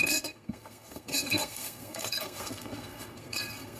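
Drinking glasses clinking against each other as they are handled in a cardboard box: a quick cluster of ringing clinks at the start, then single clinks spaced out through the rest.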